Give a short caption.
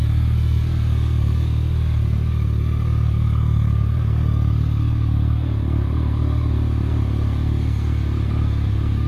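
Yamaha XSR900's 847 cc three-cylinder engine idling steadily through an Akrapovic exhaust.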